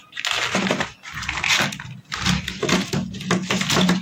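Clear plastic marker pouch crinkling as it is opened, and plastic felt-tip markers clicking and clattering against one another as they are tipped out and spread on paper: an irregular run of rustles and light clicks.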